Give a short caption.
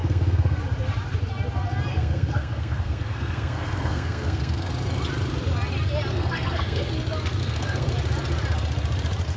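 Busy street market: small motorbike and scooter engines running past at close range, mixed with the voices of shoppers and vendors.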